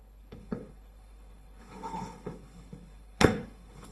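Lid of a Schmidbauer stainless steel travel mug being handled: two light clicks, a short scraping rustle near the middle, then a sharp snap about three and a half seconds in as the lid's flip-up drinking tab is opened.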